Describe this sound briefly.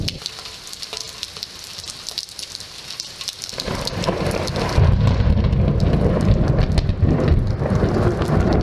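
Thunderstorm: rain falling with deep rumbles of thunder.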